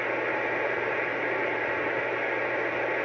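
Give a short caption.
CB radio speaker putting out a steady hiss of static on an open channel, with a low hum underneath.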